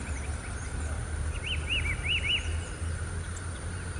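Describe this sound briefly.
Small birds calling.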